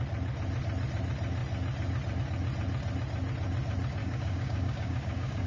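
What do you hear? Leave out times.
Nissan Diesel 10PD1 V10 bus diesel engine running on a test stand, a steady low rumble.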